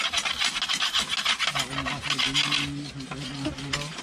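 A machete blade scraping and shaving a bamboo stick in quick repeated strokes, thickest in the first three seconds.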